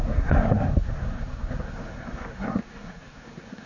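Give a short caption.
Wind buffeting the microphone in gusts, with light water splashing and sloshing.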